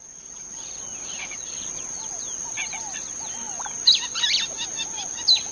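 Rainforest ambience fading in: a steady high-pitched insect drone with many birds chirping and whistling over it. Repeated lower arched whistles run through it, and sharper chirps stand out about three and a half and five seconds in.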